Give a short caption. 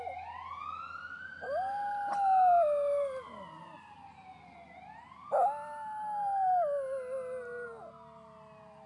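A West Highland White Terrier howling along with a fire truck's wailing siren.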